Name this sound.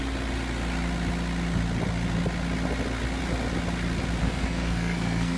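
rubber rolling machine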